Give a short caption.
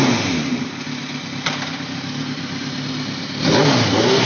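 Suzuki GSX-R1000 K4 inline-four motorcycle engine breathing through a Yoshimura exhaust, revved hard several times. Each rev rises and falls back.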